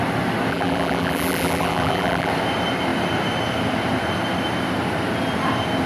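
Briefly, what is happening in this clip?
Taiwan Railways DR3100 diesel multiple unit rolling slowly alongside the platform as it brakes to a stop.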